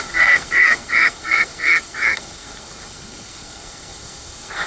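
A descending series of about seven mallard quacks, about three a second, each a little weaker than the last, over the first two and a half seconds; one faint quack follows near the end.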